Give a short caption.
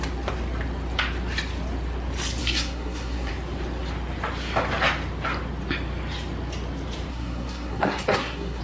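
Hands handling and rubbing raw chicken pieces in a bowl in a stainless steel sink as they are cleaned with vinegar and citrus, giving irregular small clicks and knocks against the bowl and sink. A steady low hum runs underneath.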